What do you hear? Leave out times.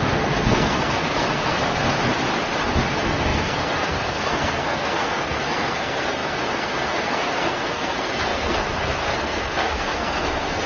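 Steady heavy rain.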